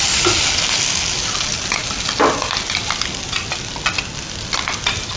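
Masala paste and onions frying in oil in a non-stick pan, a steady sizzle, with a wooden spatula knocking and scraping against the pan as it is stirred. Right at the end the sizzle swells as a little water is poured into the hot pan.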